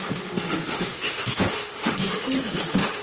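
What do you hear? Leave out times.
Young Old English Sheepdog making short whining sounds while spinning after its tail, mixed with quick scuffling clicks.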